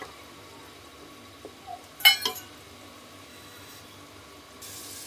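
Spatula stirring minced meat frying in an aluminium pressure cooker: a low steady sizzle with a few light scrapes and taps on the pot, and one sharp metallic clink a little past two seconds in as the spatula strikes the rim or side.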